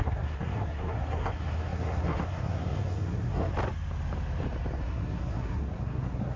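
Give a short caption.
Riding a 2008 Victory Vision touring motorcycle, heard from a helmet-side-mounted action camera: heavy, steady wind buffeting on the microphone, with the bike's V-twin engine running underneath.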